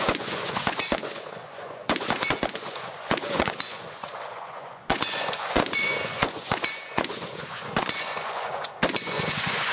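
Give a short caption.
Rifle fire from several guns on a firing line.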